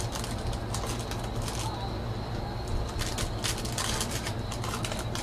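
Foil trading-card pack wrapper crinkling and tearing as it is pulled open by hand, in a few short crackly bursts: near the start, around a second in, and again around three to four seconds in.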